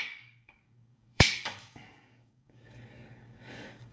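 Copper bopper striking the edge of a Flint Ridge flint preform twice, about a second apart, knocking off small flakes; each blow is a sharp crack with a brief ring, the second louder.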